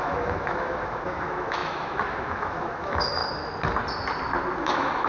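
Table tennis rally: the ball clicks sharply and irregularly off paddles and the table, with short high squeaks of shoes on the hall floor about three and four seconds in. Steady noise from the hall underneath.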